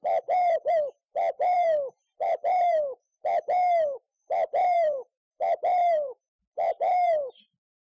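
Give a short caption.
Spotted dove cooing.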